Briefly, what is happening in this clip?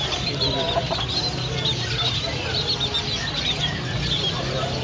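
A crowded cage of scaly-breasted munias chirping nonstop, many short high calls overlapping, over a steady low hum.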